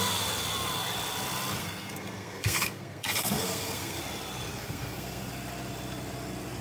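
Car engine running steadily, with a couple of short knocks about two and a half seconds in.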